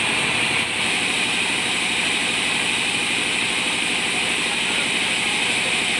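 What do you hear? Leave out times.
Sawmill band saw running steadily while a balsa log is fed through it and sliced into planks, giving an even, unbroken machine noise with a hissing edge.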